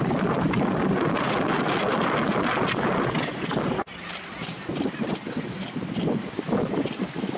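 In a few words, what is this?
wind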